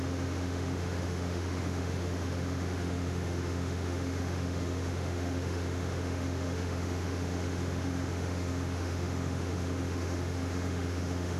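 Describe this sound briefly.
Engine and propeller of a CAP 10B aerobatic plane, with its four-cylinder Lycoming engine, running steadily as heard inside the cockpit in flight.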